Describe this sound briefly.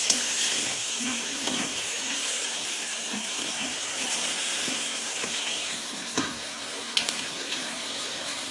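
Tomato-onion masala gravy sizzling in a metal kadhai as fried besan gatte are stirred into it with a spoon.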